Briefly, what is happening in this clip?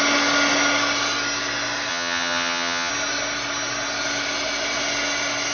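Heat gun running steadily: a constant blowing rush with a steady hum under it, as it warms fresh epoxy so that it flows.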